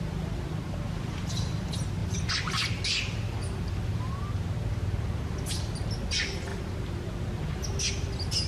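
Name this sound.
animal calls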